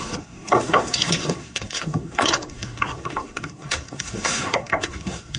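Scattered sharp clicks and light metallic clinks of gloved hands handling engine parts and tools, irregular, with the loudest about two and three and a half seconds in.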